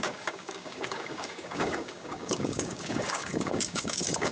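Water slapping and irregular knocks around a small boat at sea.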